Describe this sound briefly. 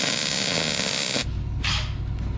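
MIG welder arc crackling and hissing steadily as a bead is run along a steel frame rail.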